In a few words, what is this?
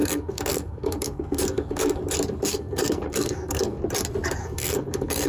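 ratchet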